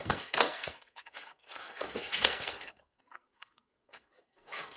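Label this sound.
foam box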